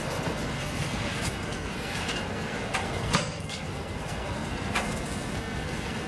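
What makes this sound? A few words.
train wagons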